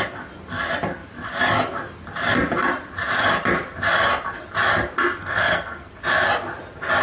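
Scissors cutting through two layers of trouser fabric: a steady run of snips, about two a second.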